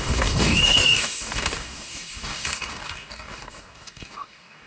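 A downhill mountain bike rattling and knocking past over rough ground, loudest in the first second and then fading away. A short, high, steady squeal comes about a second in.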